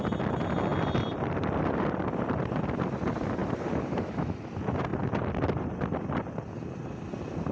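Wind buffeting the microphone of a moving motorcycle, over the rush of road and traffic noise.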